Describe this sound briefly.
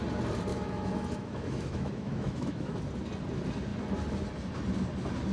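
Freight cars of a train rolling past steadily, their steel wheels rumbling and clicking on the rails.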